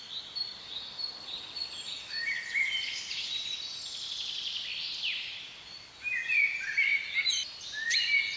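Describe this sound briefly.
Songbirds chirping and calling: quick high notes and short falling whistles.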